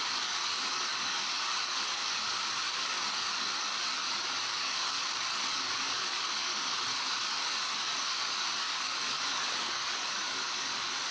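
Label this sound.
hiss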